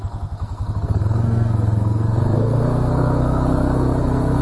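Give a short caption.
Arctic Cat 700 ATV engine running low.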